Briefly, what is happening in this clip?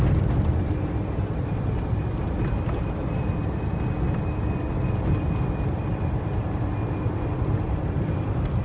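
International 9400 heavy truck's diesel engine and drivetrain, heard from inside the cab while driving on a dirt road.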